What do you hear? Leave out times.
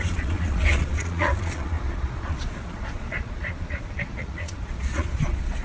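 A small dog and a Romanian shepherd dog play-fighting on grass: faint scuffling, snuffling and mouthing noises, with many short clicks scattered throughout and a low rumble underneath.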